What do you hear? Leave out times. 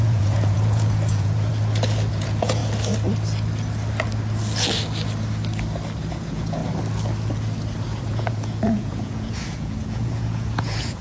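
A group of dogs milling about in a yard, with faint dog sounds and a few short scattered clicks over a steady low hum.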